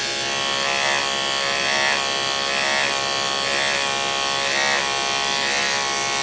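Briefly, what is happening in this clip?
Electric dog-grooming clippers fitted with a skip tooth blade, buzzing steadily as they are pushed through a dog's heavily matted coat.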